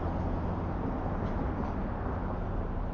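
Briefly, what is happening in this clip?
Road traffic noise: nearby car engines running with a steady low hum.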